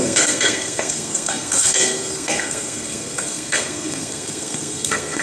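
Potato pieces sizzling in hot mustard oil in a metal kadai, with a wooden spatula scraping and tapping against the pan every second or so as the fried pieces are scooped out. The strokes come more often in the first two seconds and thin out toward the end.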